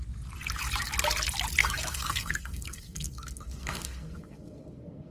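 Hands swishing spinach leaves through water in a large metal basin, with splashing, sloshing and dripping. It starts about half a second in, stops about three and a half seconds in, and then fades to quiet.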